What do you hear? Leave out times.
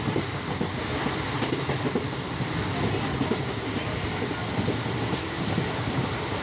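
Train running at speed, heard from on board: a steady rumble and rush of wheels on rails with light clatter over the rail joints.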